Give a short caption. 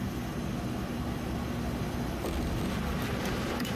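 Small tubing cutter being turned around a 3/8-inch copper tube, over a steady machinery hum.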